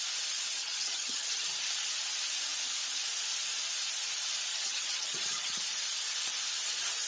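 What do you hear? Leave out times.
Parboiled cauliflower florets sizzling steadily in hot oil in a steel kadai, stirred now and then with a spatula.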